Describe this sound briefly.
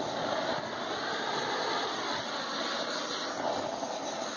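Homemade waste-oil forge burner running with a steady roar of flame, while a hose-fed gas torch heats its oil vaporiser.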